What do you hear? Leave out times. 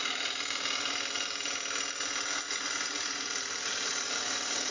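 Bowl gouge, ground on a 60-grit wheel, cutting the outside of a bowl spinning on a Killinger wood lathe. A steady hiss of shavings peeling off runs over the hum of the lathe's motor.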